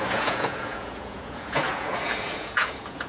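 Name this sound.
match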